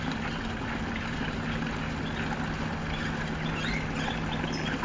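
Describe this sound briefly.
Water trickling in a small aviary pond, with a steady low hum underneath.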